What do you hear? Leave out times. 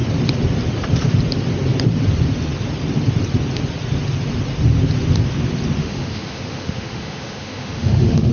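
Rain falling steadily with a long roll of thunder.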